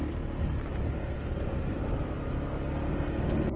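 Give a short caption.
Kawasaki KLR 650 single-cylinder four-stroke engine running under way on a loose dirt track, heard from the rider's position; its note rises and falls as the throttle opens and closes.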